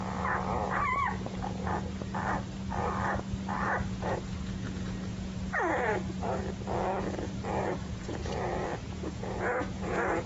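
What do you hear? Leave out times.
One-week-old English setter puppies squeaking and whining: a string of short, high calls, many sliding up or down in pitch.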